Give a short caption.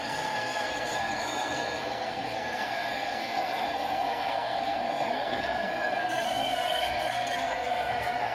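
Model train running along layout track behind two model Amtrak P42 diesel locomotives: a steady mechanical hum with whining tones from the motors and wheels, slowly growing louder as the locomotives draw nearer.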